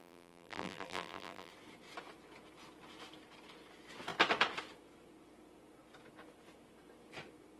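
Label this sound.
water tap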